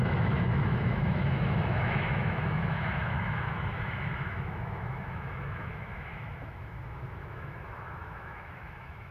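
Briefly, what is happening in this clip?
Embraer regional jet's GE CF34 turbofan engines at takeoff power.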